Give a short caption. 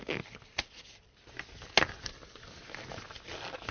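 Disposable exam glove pulled from its box and worked onto a hand: faint, irregular crinkling and rustling with sharp snaps.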